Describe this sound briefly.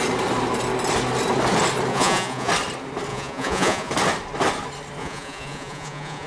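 Tampa TECO Line streetcar rolling across a railroad diamond, its wheels knocking over the crossing's rail gaps in a run of sharp clacks over a steady running noise.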